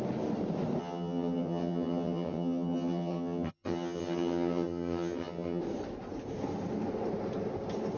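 Talgo passenger train running at speed, heard from inside the cars: a loud, steady rumble and rattle of the running gear. It breaks off for an instant a little before halfway.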